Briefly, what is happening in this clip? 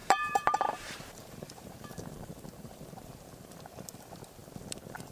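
A pot of stew bubbling over a wood fire, with a few metal clinks of a spoon against the pot.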